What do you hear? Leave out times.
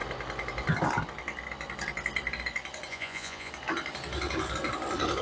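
Toro string trimmer's small two-stroke engine running steadily on a newly fitted carburetor, with its fuel mixture screw not yet adjusted.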